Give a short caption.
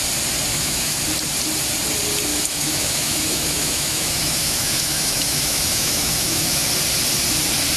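Heavy rain falling in a steady, even hiss on the street and the leaves.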